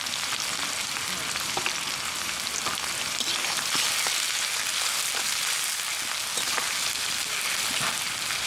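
Sliced onions sizzling steadily in hot mustard oil in a metal karahi, with scattered crackles as they fry. Near the end they are stirred with a metal spatula.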